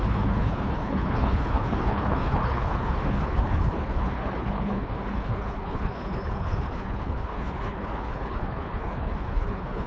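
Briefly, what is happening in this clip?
Steady outdoor city traffic noise with a heavy low rumble.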